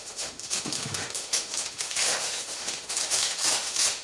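Christmas wrapping paper being torn and crinkled off a small present in quick, irregular rips, loudest near the end.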